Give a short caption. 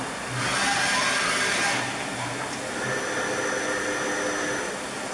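Dahlih MCV 1020 BA vertical machining centre working.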